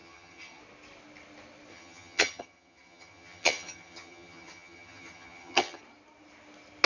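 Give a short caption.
Steel cleaver chopping down onto a wooden chopping board.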